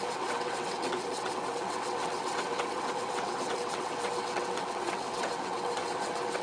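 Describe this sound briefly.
A machine running steadily with a constant-pitched hum that does not change.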